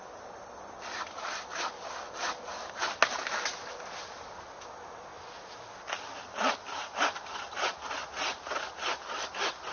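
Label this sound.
hand saw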